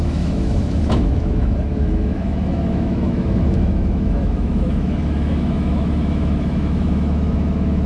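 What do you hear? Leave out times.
Engine of a JCB wheeled excavator running steadily under load, heard from inside the cab, while its hydraulics work the digging arm.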